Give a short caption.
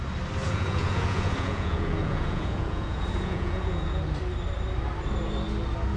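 Steady low rumble of road traffic, with faint voices behind it.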